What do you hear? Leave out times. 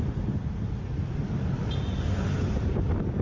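Steady rumble of wind on the microphone and street traffic while riding through city traffic.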